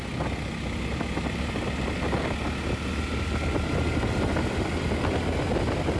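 Motorcycle riding along at speed: the engine and road noise run on steadily under a heavy, uneven rumble of wind on the microphone.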